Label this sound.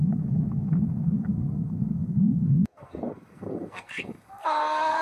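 donkey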